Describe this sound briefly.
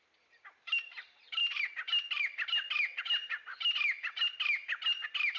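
Grey francolins calling: two loud bouts of rapidly repeated, shrill falling notes.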